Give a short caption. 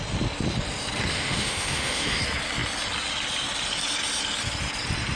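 HO scale model train running past on its track: wheels rattling on the rails and the locomotive's small electric motor whirring.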